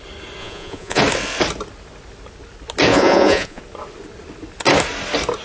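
Cheap generic central-locking solenoids on the four doors of an ambulance camper's habitation box, worked by a remote key fob. They fire three times, about two seconds apart, locking and unlocking. Each time is a loud thunk lasting about half a second.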